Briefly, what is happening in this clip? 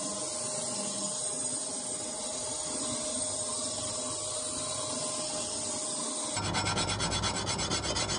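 Hand rubbing and rasping on the wooden handle of a cleaver during hand finishing, changing abruptly where the footage is cut.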